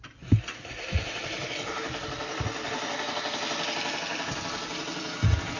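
Swardman Electra battery-powered reel mower running, its spinning cylinder reel cutting grass as it is pushed across the lawn; the steady whirring comes in about half a second in, with a few dull thumps over it.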